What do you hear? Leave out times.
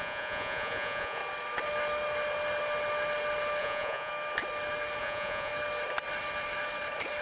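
Grizzly G0602 metal lathe running while a drill bit in the tailstock chuck cuts into the spinning steel workpiece.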